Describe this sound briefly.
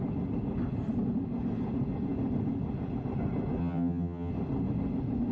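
Electric train running along the track, heard from inside the front car: a steady low hum over track rumble.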